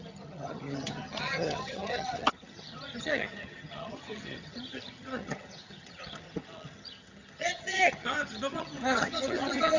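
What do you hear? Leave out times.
Players shouting to one another across an outdoor football pitch.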